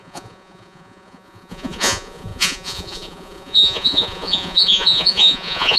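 A window being opened and climbed through: two knocks about one and a half seconds in, then a quick run of short, high squeaks and taps from the frame.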